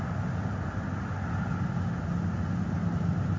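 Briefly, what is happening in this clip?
A steady low engine drone with a faint hiss behind it.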